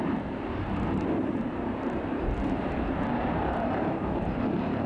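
Fighter jet in flight high overhead: a steady rushing jet-engine noise.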